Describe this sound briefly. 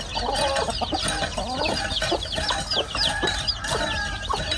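O Shamo hen clucking at intervals while her chicks peep in a rapid run of short, high chirps.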